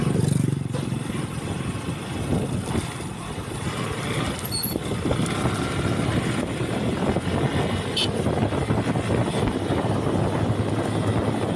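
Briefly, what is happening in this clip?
Steady rumble of a vehicle on the move, with wind buffeting the phone's microphone.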